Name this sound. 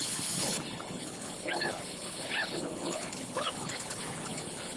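hiss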